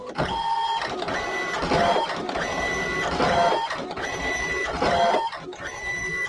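ALPS MD-5500 thermal-transfer printer printing, its print head making repeated passes: a steady whine that recurs about every one and a half seconds, with a short mechanical rattle between passes.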